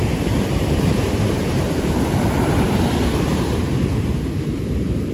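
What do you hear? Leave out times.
Heavy surf breaking and washing up a beach, with wind rumbling on the microphone.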